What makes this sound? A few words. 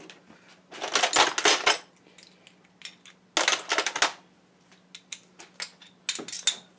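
ratchet wrench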